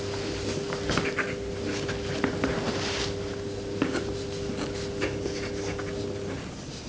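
Light handling noises: scattered soft clicks and rustles as hands move small examination instruments and the patient's foot on a cloth sheet. Underneath is a steady low electrical hum that stops near the end.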